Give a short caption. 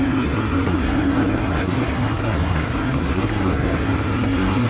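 Beta RR 125 LC enduro motorcycle's single-cylinder engine running at steady revs.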